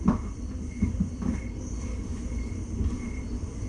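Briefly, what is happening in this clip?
A person moving about a room.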